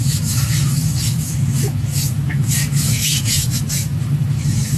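Fingertips rubbing a slippery skincare product into the skin of a forearm: a series of soft, faint swishes, repeated irregularly, over a steady low hum.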